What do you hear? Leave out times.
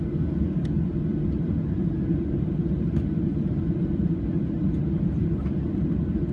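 Boeing 737-800's CFM56 jet engines running at low thrust as the airliner taxis, heard inside the cabin as a steady deep rumble.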